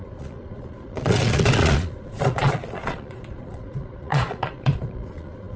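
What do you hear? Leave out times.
A tarot deck shuffled by hand: a few sharp card clicks and taps.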